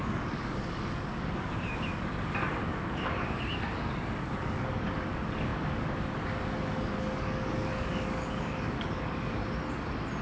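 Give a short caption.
Irish Rail 22000 Class diesel multiple unit running away into the distance, a steady low rumble.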